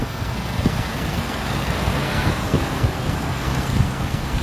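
Road traffic close by: car engines running with a low, steady drone and a rush of street noise. A few short knocks come through over it.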